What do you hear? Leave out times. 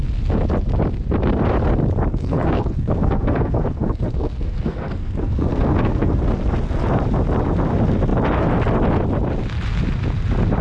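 Wind buffeting the microphone.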